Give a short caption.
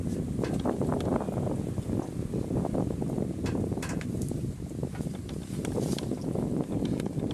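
Wind buffeting the camera microphone.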